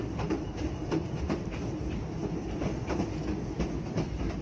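Narrow-gauge railroad car's wheels clicking over rail joints on a steady rumble, heard from an open-sided car: a quick, uneven run of clicks.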